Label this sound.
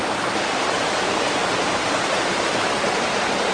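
stream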